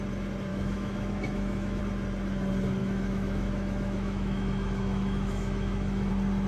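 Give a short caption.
Case 2290 tractor's six-cylinder turbo diesel starting up.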